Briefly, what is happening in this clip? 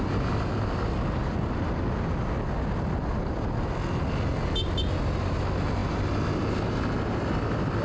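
Motorcycle on the move: a steady rush of wind noise on the microphone with the engine's low drone underneath.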